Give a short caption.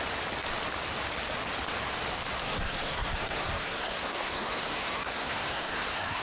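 Steady rain falling: a dense patter of drops with scattered sharper single drop hits.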